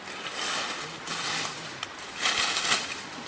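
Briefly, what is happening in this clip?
Dry bamboo leaves rustling in irregular bursts, with a few sharp crackles, as hands dig and pull through the leaf litter at the base of a bamboo clump.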